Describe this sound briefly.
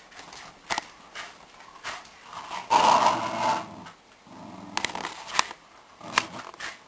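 Shiba Inus growling in play as they pull against each other on a cloth tug toy, in irregular bursts.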